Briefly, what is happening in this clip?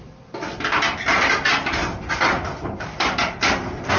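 Corrugated metal sheet rattling and clanking as it is pushed and shifted into place against wall framing.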